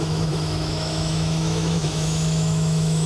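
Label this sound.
tractor engine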